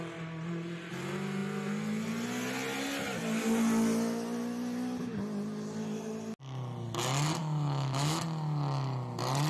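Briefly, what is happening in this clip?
Rally car engines at full throttle: the pitch climbs and drops again and again as they accelerate and shift gears.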